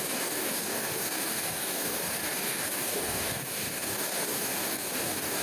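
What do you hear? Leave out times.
Steady rush of a fast-flowing shallow river running over rocks, with wind buffeting the microphone.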